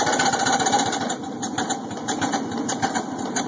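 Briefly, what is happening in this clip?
Miniature live-steam locomotive running along the track: a steady hiss of steam.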